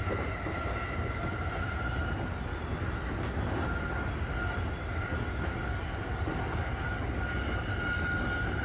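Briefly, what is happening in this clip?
E231-series electric commuter train running steadily at speed: a heavy rumble of wheels on rail, a steady whine of several held tones, and a few faint knocks.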